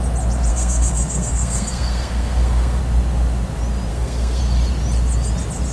Early Morning at a downtown neighborhood Was a work day.